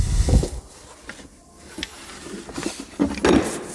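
Parts being handled on a workbench. A low rumble with thuds comes first, then a few faint clicks, and a sharp knock about three and a half seconds in.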